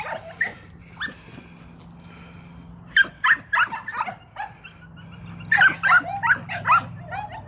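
Chained yard dogs yipping and barking in short, high, sharp calls, in two quick flurries about three and six seconds in.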